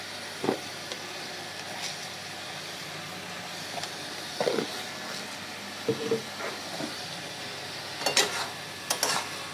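Snake gourd and prawns frying in a metal kadai over a gas flame, a steady sizzle as the released water cooks off, with scattered scrapes and knocks of a metal spatula against the pan, several of them in the second half as it is stirred.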